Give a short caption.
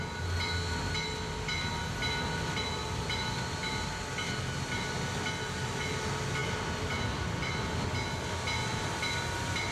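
Steam locomotive 1309 on the move, starting with passenger cars rolling past.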